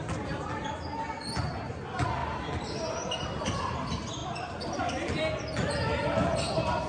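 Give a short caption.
Basketball game on a hardwood gym floor: the ball bouncing and dribbling in repeated knocks, with players and spectators calling out, echoing in a large gymnasium.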